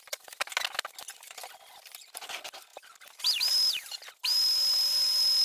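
Rustling and light knocks, then a handheld power tool's electric motor spins up to a high whine, runs for about half a second and winds down. About a second later it starts again and runs steadily with a high whine and hiss.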